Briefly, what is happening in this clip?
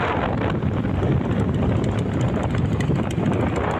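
Steady rush of wind buffeting the microphone of a moving motorcycle, with engine and road noise underneath.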